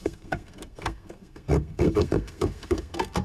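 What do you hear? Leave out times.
Hard plastic steering column cowl trim being handled and lined up against the column.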